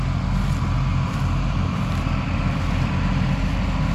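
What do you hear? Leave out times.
Tractor diesel engines running steadily under load as a John Deere tractor tows a tractor and its trolley, stuck in a wet field, out on a tow chain.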